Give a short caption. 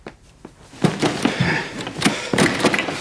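Footsteps and light knocks.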